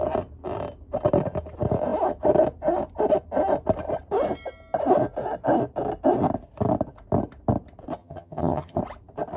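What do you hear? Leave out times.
Hands rubbing and squeezing filled latex balloons.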